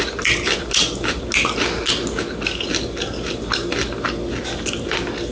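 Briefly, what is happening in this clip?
A person biting into and chewing crunchy battered, deep-fried sand fleas (mole crabs).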